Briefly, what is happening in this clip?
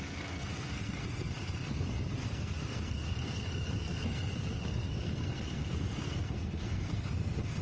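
Motorcycle engine running steadily on the move, with heavy wind rumble on the microphone.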